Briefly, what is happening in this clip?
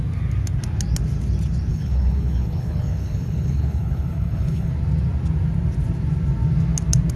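Lollipop wrappers crinkling and crackling as fingers handle them.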